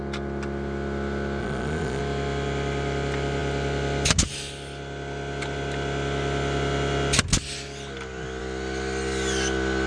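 Pneumatic framing nailer firing into wood framing: two sharp double cracks, about three seconds apart, over a steady machine hum that cuts off suddenly near the end.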